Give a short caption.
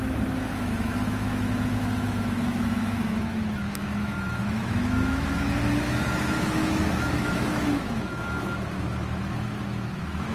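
Caterpillar 426C backhoe loader's four-cylinder diesel engine running as the machine drives, its speed dropping and rising several times.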